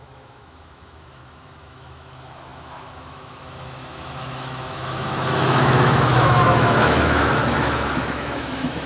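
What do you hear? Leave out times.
EMD WDP-4 diesel locomotive.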